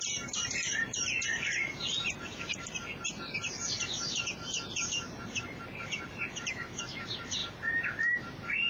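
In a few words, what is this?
bird chicks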